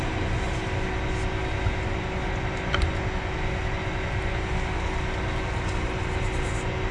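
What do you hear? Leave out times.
John Deere 8RX370 four-track tractor's diesel engine running steadily as the tractor drives along, heard from inside the cab.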